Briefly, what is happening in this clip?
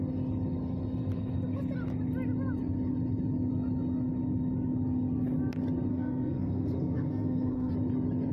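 Jet airliner cabin noise during the climb after takeoff: a steady engine drone with a constant hum, heard from inside the cabin over the wing.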